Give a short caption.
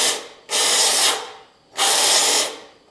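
Pneumatic cavity-spray (anti-corrosion) gun hissing in five trigger bursts, each cut off sharply.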